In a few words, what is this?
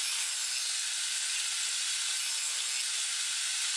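table saw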